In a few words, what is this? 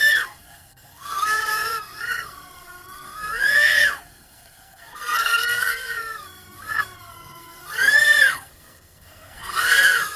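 quadcopter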